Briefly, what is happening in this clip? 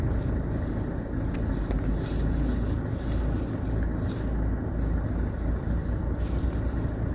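Car engine idling steadily, heard from inside the car as a low hum.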